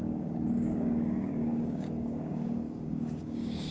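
A steady motor hum, a low drone with several level tones, with a short hiss near the end.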